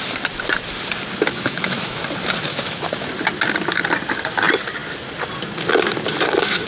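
Scattered light clicks and knocks of a metal camp pot and its lid being handled, with a few sharper clinks near the middle and toward the end.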